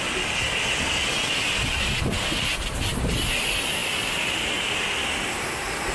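Tall waterfall plunging down a rock face: a steady rushing hiss of falling water and spray, with a brief low rumble about halfway through.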